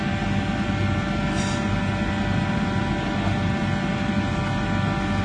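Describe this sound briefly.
Steady mechanical drone of commercial kitchen machinery, such as the extraction hood fans and refrigeration units: a constant low rumble with several steady humming tones over it.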